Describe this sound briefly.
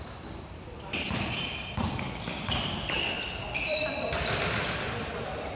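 Basketball game sounds: a basketball bouncing on a hard court in sharp, irregular thumps, with short high shoe squeaks and players calling out.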